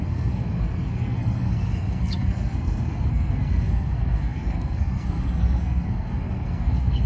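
Steady low outdoor rumble, with a few faint, high bird chirps about two and a half seconds in and again near the end.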